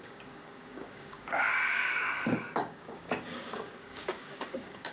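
A loud breathy exhale lasting about a second, after a swallow of coffee punch. It is followed by a run of short, light knocks and clinks of china cups being set down on saucers.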